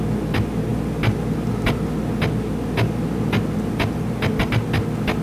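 A series of light, sharp clicks, about one every half-second, coming closer together near the end, over a faint steady low hum. These are the clicks of stepping a video-editing timeline forward frame by frame.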